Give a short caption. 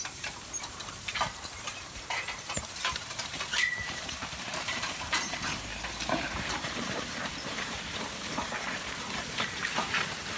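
Horse-drawn sulky plow turning grass sod behind a walking three-horse draft team: a steady scraping, tearing noise of soil and roots with frequent clicks and clinks of harness and plow.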